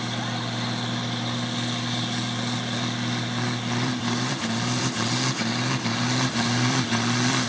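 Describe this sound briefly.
John Deere farm tractor's diesel engine at full load pulling a weight sled, growing louder as it approaches, with a high turbo whistle climbing slowly in pitch and the engine note wavering as the load surges.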